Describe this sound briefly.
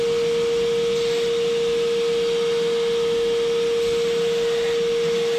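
Beaumont KMG-TX belt grinder running with a steady high whine while a dyed, stabilized birch handle scale is ground against the abrasive belt, giving an even gritty hiss.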